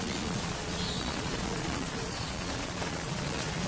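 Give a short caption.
Steady rain falling.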